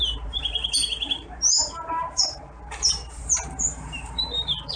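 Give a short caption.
Branjangan apung (titimplik), a small ground-dwelling field songbird, singing in bursts of rapid, high chirps and trills. The phrases vary and are separated by short pauses.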